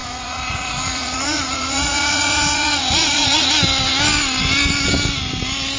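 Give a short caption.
Small nitro engine of a Team Associated RC8T 1/8-scale truggy, revving up and down over and over as the truck is driven, its high pitch rising and falling with the throttle.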